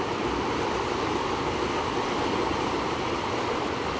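Turbulent river water churning and rushing steadily in swirling boils below a dam, driven by water released through the dam's turbines. A brief knock sounds just after the start.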